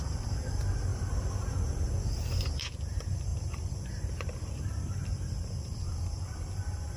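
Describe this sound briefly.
Steady chirring of crickets or similar insects, with faint handling of a plastic bottle and its sticker label.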